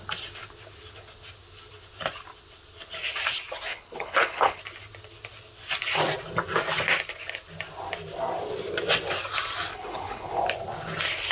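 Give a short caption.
Pages of a paperback coloring book being turned and handled: paper rustles and flaps with a few sharp page snaps.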